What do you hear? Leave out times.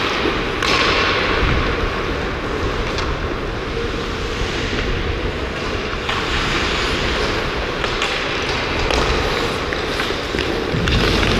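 Skates scraping and carving on rink ice with a steady rushing noise, broken several times by sharp clacks of hockey sticks and puck.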